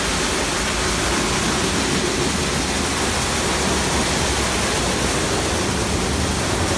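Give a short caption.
Automatic gantry car wash running over a car: a steady rush of water spray.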